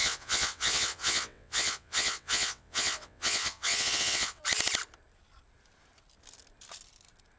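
Airsoft M4 rifle firing in quick short bursts, each a fast rattle of shots, about a dozen bursts over some five seconds, the last one lasting about a second.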